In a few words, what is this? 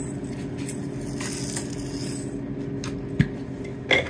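pepper mill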